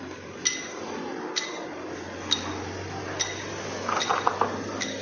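Metal clinks about once a second, each with a brief ringing tone, as steel strikes steel while a tower section is hoisted by hand; a quick run of sharper knocks comes a little after three and a half seconds in, over a low steady hum.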